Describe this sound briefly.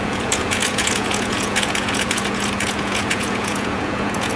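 A micro screwdriver clicking and ticking against a tiny motherboard screw as it is turned out of a camera's chassis.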